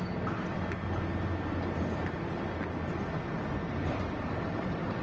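Diesel engine of a tracked demolition excavator running steadily with a low hum while it works its crusher arm.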